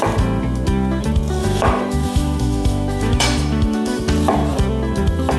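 Chef's knife cutting an onion on a wooden cutting board: about five separate knife strikes against the board, irregularly spaced, as the onion is cut for fine chopping.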